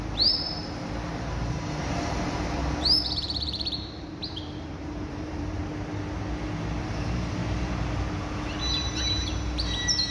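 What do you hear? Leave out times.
Domestic canary singing: scattered quick chirps and sweeping whistled notes, breaking into fast rattling trills.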